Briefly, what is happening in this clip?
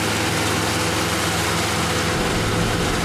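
Fiatagri 88-94 tractor's 3.9-litre turbocharged diesel running steadily under load while driving a BCS Neva R8 disc mower through grass.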